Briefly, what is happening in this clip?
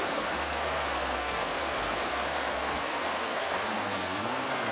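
Fast river rushing over rapids: a loud, steady, unbroken rush of water.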